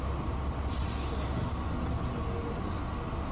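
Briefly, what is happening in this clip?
Electric commuter train running slowly into a station, heard from inside the driver's cab.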